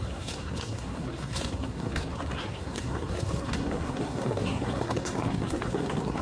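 Thick mustard curry bubbling hard in a large wok, a steady seething with many small irregular pops.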